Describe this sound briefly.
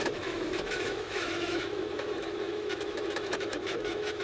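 Skid steer engine running steadily as the machine drives over rough dirt, with frequent rattles and clanks from the machine.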